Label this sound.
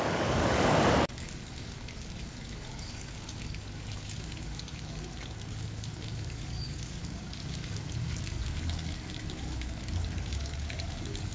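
ocean waves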